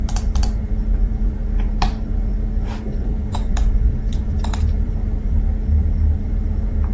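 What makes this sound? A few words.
computer keyboard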